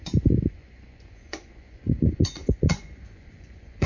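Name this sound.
pan and utensils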